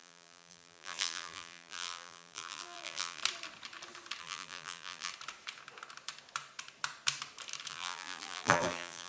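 Steam iron pressing a folded cotton hem: a faint hiss with quick clicking and crackling. A single loud knock comes near the end.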